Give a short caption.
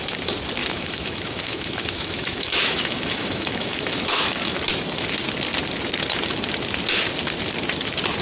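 Fire crackling.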